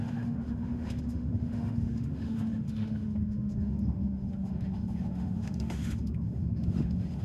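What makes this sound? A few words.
motor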